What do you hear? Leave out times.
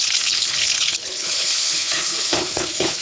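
Sliced green chillies sizzling hard in hot oil in a nonstick pan.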